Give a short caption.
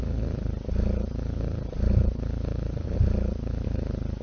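Cats purring up close.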